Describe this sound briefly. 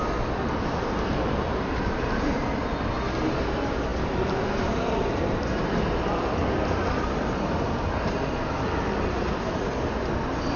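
Steady background noise of a large indoor mall concourse: a continuous low rumble and hiss with no distinct events.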